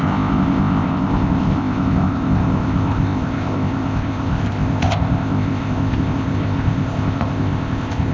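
Steady mechanical hum of a running kitchen appliance fan, with one light click about five seconds in.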